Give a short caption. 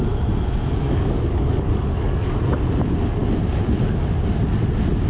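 Wind rushing over the microphone of a handlebar-mounted camera on a moving bicycle: a loud, steady low rumble.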